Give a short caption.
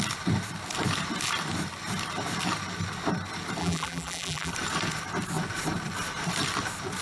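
Choppy sea water splashing and slapping against a Hobie Outback kayak's plastic hull as it moves.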